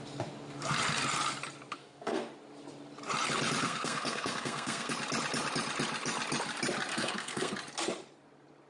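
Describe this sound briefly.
Vintage 3 hp Briggs & Stratton flathead single-cylinder engine being pulled over several times in short bursts.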